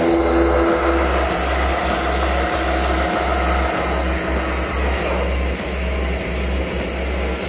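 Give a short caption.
Indexable-insert face mill cutting a steel block: a steady machining whine over a low rumble.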